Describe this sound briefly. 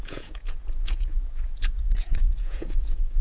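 Close-miked chewing of a mouthful of cold spicy noodles, with many short, sharp mouth clicks scattered through it.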